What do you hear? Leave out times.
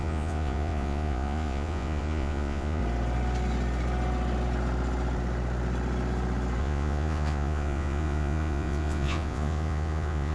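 Kioti compact tractor's diesel engine running steadily.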